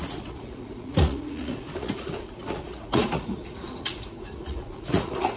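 A metal spoon clinking against a glass mug while coffee is stirred: three sharp clinks about two seconds apart, with a faint low hum after the first.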